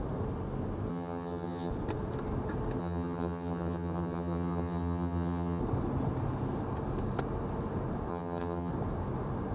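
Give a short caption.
Steady car road and engine noise heard from inside the cabin while driving, with a steady low hum.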